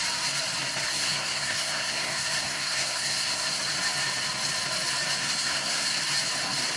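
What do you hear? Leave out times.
Large sawmill band saw running steadily as palm logs are fed through it: a continuous mechanical noise with a hiss riding high.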